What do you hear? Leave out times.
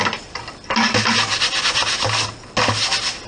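Rough scraping and rubbing noises in a few bursts.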